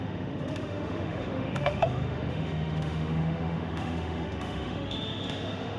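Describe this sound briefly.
Indoor badminton hall ambience: a steady hum of wall fans and room noise, with scattered sharp clicks and squeaks of rackets striking shuttlecocks and shoes on the courts.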